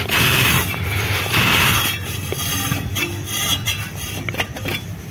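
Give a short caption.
Cloth wiping dust off a solar inverter's finned aluminium heat sink.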